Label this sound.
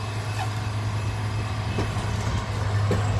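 track maintenance machine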